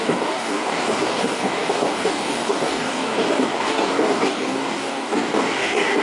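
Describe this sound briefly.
Odakyu 50000-series VSE electric express train passing a station platform without stopping, its wheels clacking in quick succession over rail joints as it draws alongside and grows louder.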